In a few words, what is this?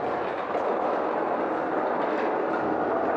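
wooden frame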